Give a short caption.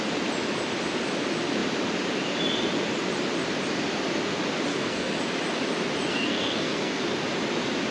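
Shallow, rocky river flowing: a steady rush of water over stones.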